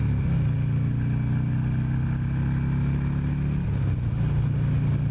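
Buell Ulysses 1200cc V-twin motorcycle engine running steadily at cruising speed on the road. Its note wavers briefly about three and a half seconds in.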